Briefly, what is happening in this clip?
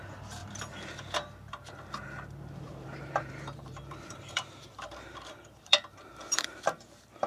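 Irregular light metallic clicks and taps from Land Rover LR4 rear parking-brake shoes and their return springs being handled and worked into place on the hub.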